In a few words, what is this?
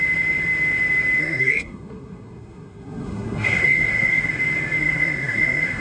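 whistle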